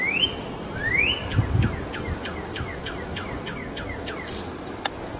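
Male northern cardinal singing: two rising slurred whistles, then a quick run of down-slurred notes at about four a second.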